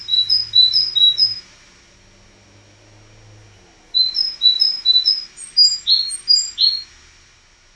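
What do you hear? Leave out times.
Small songbirds chirping and singing.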